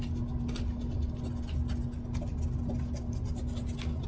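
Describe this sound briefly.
Hands working paper and craft materials on a tabletop.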